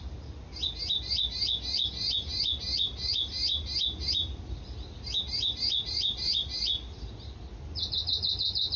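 Small birds chirping: two runs of quick, evenly repeated high chirps at about four a second, then near the end a faster, higher trill of short notes.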